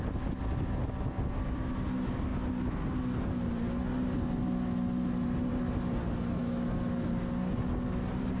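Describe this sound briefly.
Mini jet boat's engine running hard at a steady cruising speed, with a steady high whine over it.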